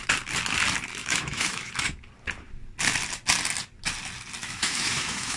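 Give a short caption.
Sealed plastic bags of LEGO pieces crinkling and rustling as they are handled, in irregular bursts with a few short pauses.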